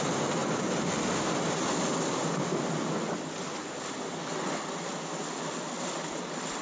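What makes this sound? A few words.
ocean waves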